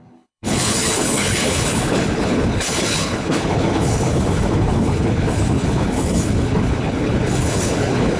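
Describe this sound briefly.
A moving passenger train heard from a window of one of its coaches.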